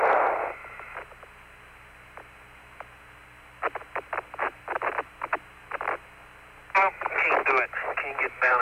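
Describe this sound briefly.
Apollo lunar surface radio loop: a steady hiss and hum with short bursts of radio noise and runs of quick clicks. The sound is cut off in the highs like a voice channel.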